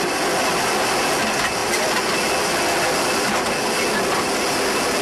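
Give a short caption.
Seaton Tramway narrow-gauge electric tram running along the track, heard from inside its wooden saloon: a loud, steady rumble and rattle of wheels on rail and body.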